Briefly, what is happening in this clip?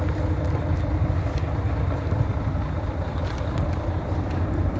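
A diesel engine idling, a steady low hum with a few faint knocks over it.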